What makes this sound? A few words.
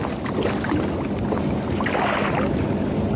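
fish splash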